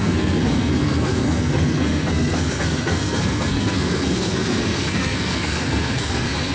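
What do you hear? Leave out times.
Loaded open-top coal cars of a CSX freight train rolling past close by: a loud, steady, unbroken noise of steel wheels on rail.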